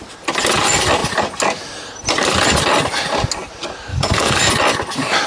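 Masport lawn mower's 190cc Briggs & Stratton flathead engine pulled over on its recoil starter three times on choke, cranking for about a second each pull without catching: a no-spark, no-start fault.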